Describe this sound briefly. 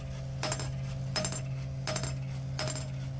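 Homemade power hammer running.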